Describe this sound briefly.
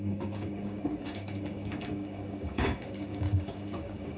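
Electra Microelectronic 900 front-loading washing machine turning its drum.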